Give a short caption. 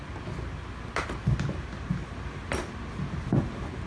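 Scattered sharp clicks and knocks from hands handling a cordless inflator, its inflation needle and a football while the needle is fitted into the ball's valve; the pump is not running. About six knocks.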